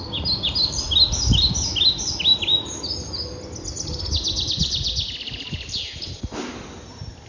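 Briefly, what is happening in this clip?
A songbird singing: a run of quick downward-sliding chirps.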